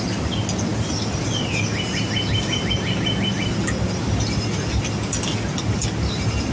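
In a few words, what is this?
ambience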